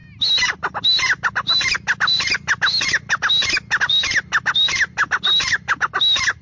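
Grey francolin (teetar) calling: a fast, loud run of repeated phrases, each a high note followed by lower falling notes, about one and a half phrases a second, starting about half a second in.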